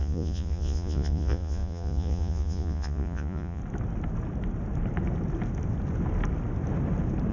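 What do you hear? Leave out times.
Heavy wind buffeting the microphone of a camera riding on a bicycle in a snowstorm: a loud, steady low rumble.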